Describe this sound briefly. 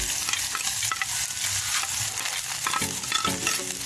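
Chopped onions and green chillies frying in hot oil in a wok, a steady sizzle, with a spatula scraping and knocking against the pan as they are stirred.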